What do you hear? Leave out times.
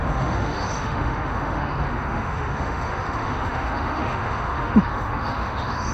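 Small birds chirping in several short bursts over a steady rushing background noise.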